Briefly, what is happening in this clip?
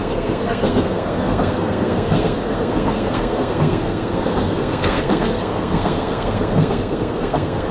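KiHa 40 diesel railcar running at speed, heard from inside the car: a steady rumble of wheels and engine, with the clickety-clack of the wheels over rail joints.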